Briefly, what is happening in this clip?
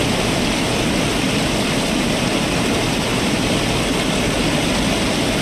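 Fountain water falling and splashing in a steady, unbroken rush.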